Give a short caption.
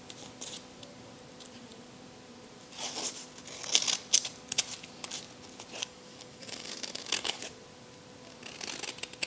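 Scissors cutting sheets of craft paper: runs of quick snips with short pauses between them, with a faint steady hum underneath.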